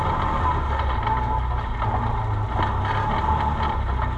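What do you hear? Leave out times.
Arctic Cat Wildcat side-by-side's twin-cylinder engine running under way on a dirt trail, its revs rising and falling as it drives, heard from inside the open cab.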